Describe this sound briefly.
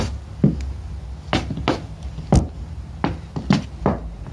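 Heeled ankle boots tapping on a porch floor as a tap-dance Cincinnati step is danced (step, brush, heel drop, shuffle, heel drop), repeated side to side: about a dozen sharp taps and scuffs in uneven clusters.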